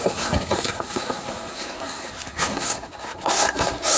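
Handling of a black cardboard watch box: light rubbing and small taps, with one sharper knock about three and a half seconds in.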